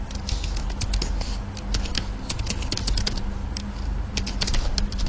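Typing on a computer keyboard: a quick, uneven run of keystroke clicks as a short name is typed in.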